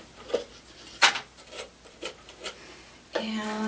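A few sharp snips of small craft scissors trimming stray bits from the cut edge of a plastic soda bottle, irregularly spaced, the loudest about a second in.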